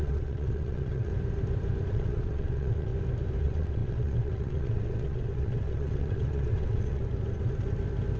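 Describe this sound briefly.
Class 232 'Ludmilla' diesel locomotive's V16 engine running steadily under way, a deep, even drone with a steady hum above it, heard from inside the driver's cab.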